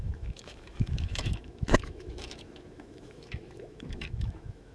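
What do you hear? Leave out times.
Handling noise in a small boat: irregular low buffeting and knocks.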